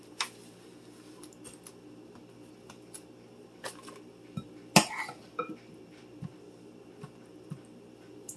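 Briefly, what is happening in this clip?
Light crinkling, rustling and clicking of a disposable aluminium foil pan and tortillas being handled as burritos are rolled and filled.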